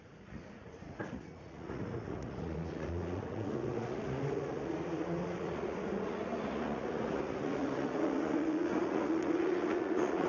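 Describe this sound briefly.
Em-501/Ema-502 metro train pulling away from a station, heard inside the car.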